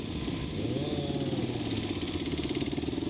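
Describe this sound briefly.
Motorcycle engines idling steadily while stopped in traffic.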